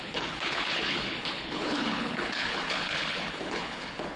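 Knocks and clacks of inline hockey play, sticks and puck striking: a sharp knock about half a second in is the loudest, followed by several lighter ones over steady background rink noise.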